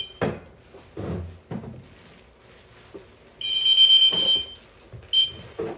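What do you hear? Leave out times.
KingSong 16X electric unicycle sounding its high-pitched alarm beep in separate beeps.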